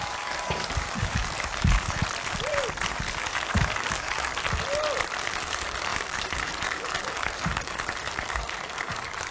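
Audience applauding: a steady patter of many hands clapping, with a couple of dull thumps about one and a half and three and a half seconds in.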